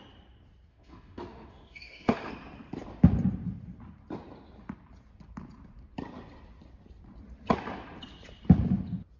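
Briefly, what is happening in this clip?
Tennis serve practice.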